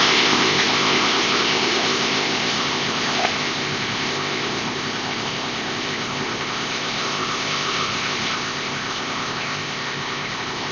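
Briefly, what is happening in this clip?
Hurricane wind blowing through tree leaves.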